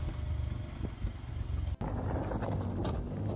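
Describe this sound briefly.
Compact SUV driving slowly over a rocky dirt track: a steady low engine rumble with tyres crunching and scraping on loose stones and gravel.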